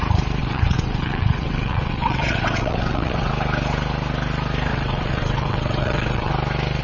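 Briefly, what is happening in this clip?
Honda FJ500 power tiller's single-cylinder engine running steadily under load while its tines churn soil.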